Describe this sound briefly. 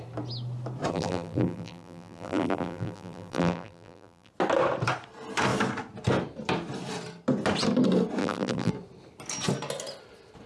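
A plastic bucket and hand tools being handled on a workbench: a run of knocks, thumps and clatters.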